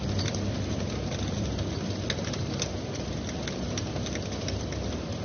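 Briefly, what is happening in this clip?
Rain falling steadily, with scattered drops ticking sharply, over a steady low hum.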